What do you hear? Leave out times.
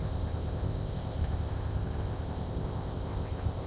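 De Havilland Tiger Moth biplane's four-cylinder inline engine running steadily in flight, mixed with heavy wind noise on the microphone.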